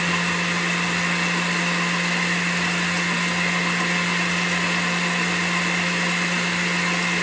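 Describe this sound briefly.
Countertop blender motor running steadily at its slowest setting, a constant even hum, while olive oil is drizzled in to emulsify Caesar dressing.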